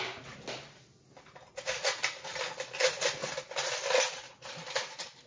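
Spatula scraping around a saucepan of thick caramel, a quick run of repeated strokes lasting about three seconds from about two seconds in.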